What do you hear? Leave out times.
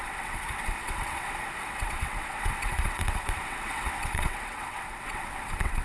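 Mountain bike rolling fast down a dirt trail: wind buffets the helmet camera's microphone in uneven gusts, the tyres hiss on loose dirt, and the frame rattles and knocks sharply over bumps many times.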